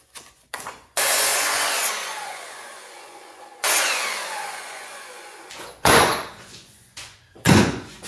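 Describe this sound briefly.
Edited run of woodworking power-tool sounds, broken by abrupt silences. A sliding miter saw cuts 2x4 lumber.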